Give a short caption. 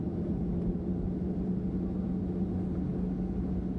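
Boeing 737-900ER cabin noise while taxiing: the CFM56-7B jet engines running at low thrust, a steady hum heard through the cabin wall by the wing.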